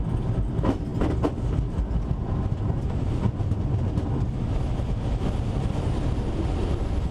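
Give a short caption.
Schweizer 2-33A glider's main wheel rolling and rumbling over cracked asphalt on an aerotow takeoff roll, with irregular knocks as it crosses the cracks.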